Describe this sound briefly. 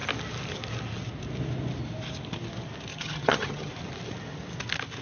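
Damp grey crumbly mix being squeezed and crumbled by hand, crumbs and powder pattering down into a plastic tub, with a few sharp crackles along the way.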